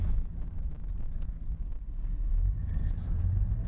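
Truck engine running at low throttle, a steady low rumble heard from inside the cab, as the truck creeps along a snowy road.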